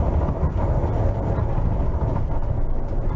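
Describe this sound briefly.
Steady heavy rumble aboard a cargo ship in a storm, heard from the bridge: the ship's running and vibration mixed with wind and sea noise, unbroken throughout.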